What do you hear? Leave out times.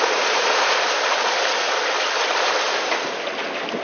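Water rushing and splashing along the hull of a sailing yacht underway, with wind on the microphone.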